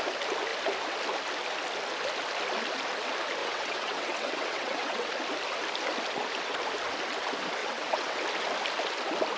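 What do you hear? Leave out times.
River water running in a steady rush, with a few faint ticks and splashes.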